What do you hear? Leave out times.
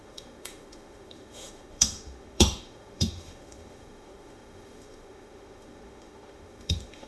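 A child eating spaghetti with meat sauce: wet mouth smacks and noodle slurps, about eight short sharp ones spread unevenly.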